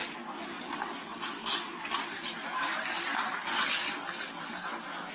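Black plastic garbage bag crinkling and rustling in irregular crackly bursts as young macaques pull at it and rummage inside.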